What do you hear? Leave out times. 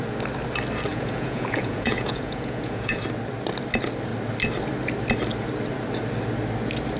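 Close-up eating sounds: a person chewing mouthfuls of corn and macaroni and cheese.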